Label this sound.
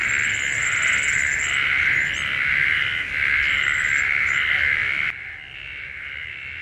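insects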